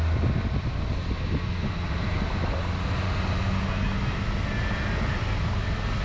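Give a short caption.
Car engine running steadily under tyre and wind noise, heard from inside the moving car with the window open.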